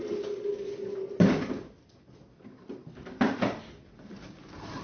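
Hard plastic wheels of a toddler's ride-on toy rolling over a tile floor with a steady hum, broken by two loud knocks about two seconds apart as the toy bumps.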